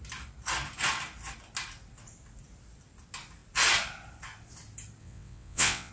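Welded-wire fence panels being handled and fastened together, giving a series of short metallic scrapes and rattles, loudest about three and a half seconds in.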